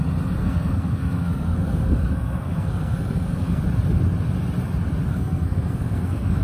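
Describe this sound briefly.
Yanmar YH850 rice combine harvester running under load as it cuts and threshes rice.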